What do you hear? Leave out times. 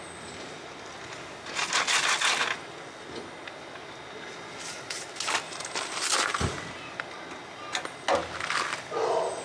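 Footsteps crunching on gravel with scattered knocks and clicks of handling work at a trailer hitch, including a stack of wooden blocks being set down on the gravel under the trailer's tongue jack.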